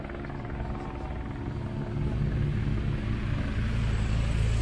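Steady low beating drone of a helicopter rotor overhead, joined by a police motorcycle's engine and tyres as it approaches and passes close; the sound grows louder toward the end.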